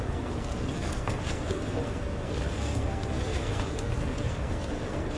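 Steady low rumble of wind on the microphone and outdoor street noise, with a few faint crackles and light water sounds from blocks of ice in plastic bags being handled over the water-filled, plastic-lined pickup bed.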